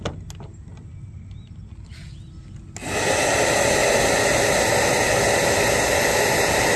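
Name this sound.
bubble gun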